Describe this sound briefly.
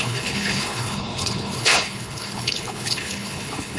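Water running from a newly installed Moen two-handle kitchen faucet with its aerator removed.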